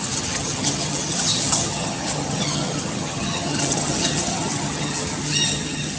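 Steady low background rumble with faint, indistinct voices. About five and a half seconds in comes a quick run of high chirping calls.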